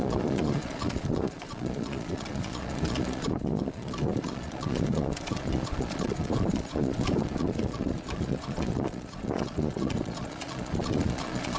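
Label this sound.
stationary engine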